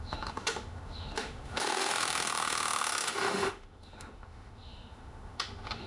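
Cordless impact wrench on a long socket extension running for about two seconds, starting about one and a half seconds in, as it loosens an 8 mm upper intake manifold bolt. Sharp clicks before and after come from the socket being fitted onto the bolt.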